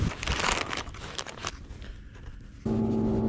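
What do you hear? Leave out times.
Light plastic clicks and knocks from a clear tackle box being handled.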